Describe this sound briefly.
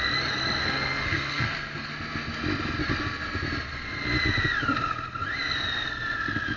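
Triumph Street Triple's inline three-cylinder engine pulling on the road: its pitch climbs through the revs and drops sharply at several gear changes.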